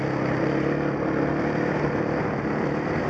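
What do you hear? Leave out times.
Dirt bike engine running steadily at trail speed, its pitch rising and falling a little with the throttle, heard through a helmet-mounted camera.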